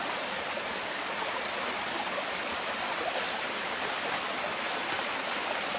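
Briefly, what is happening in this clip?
Waterfall and mountain stream cascading over rocks: a steady rushing of water.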